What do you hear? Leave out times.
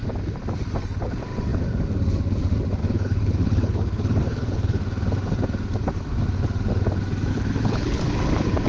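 Honda Transalp 600's V-twin engine running steadily as the motorcycle rides a rough dirt track, heard from on board, with rumble and rattle from the uneven ground.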